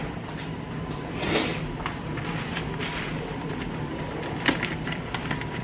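Plastic packaging of raw chicken thighs rustling and crinkling in short bursts as it is handled, with one sharp click about four and a half seconds in.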